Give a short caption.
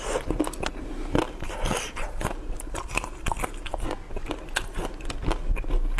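Close-miked biting and crunching through the hard white chocolate coating of ice cream bars, with chewing between bites: many sharp cracks and crunches throughout.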